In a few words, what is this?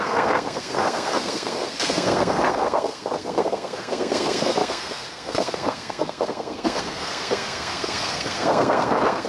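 ocean surf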